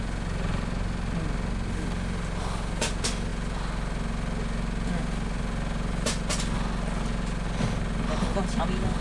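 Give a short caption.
Double-decker bus engine idling steadily while the bus stands, heard from inside on the upper deck, with occasional clicks and rattles.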